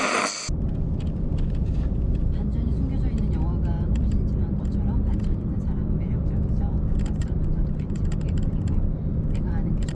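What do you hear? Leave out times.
Steady low rumble of a moving van's cabin.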